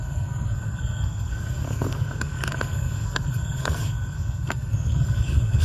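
Outdoor forest ambience: a steady high-pitched insect drone over a low rumble, with several sharp clicks about two to four seconds in and a brief rustle near the end.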